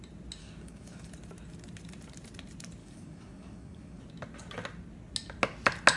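Light clicks and taps of hands handling small kitchen items at a counter, with a quick run of sharp clicks near the end.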